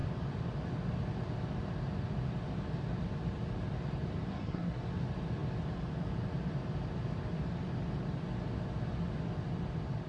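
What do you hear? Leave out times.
Seat Ibiza's 999 cc naturally aspirated three-cylinder engine running flat out at about 6,200 rpm in fifth gear, at its top speed of around 205 km/h, heard from inside the cabin. It is a steady, unchanging drone.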